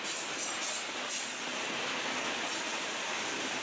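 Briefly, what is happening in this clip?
Double-stack container freight cars rolling past close by: a steady, loud rumble and rattle of steel wheels on the rail, with rapid clicking as the wheels cross rail joints.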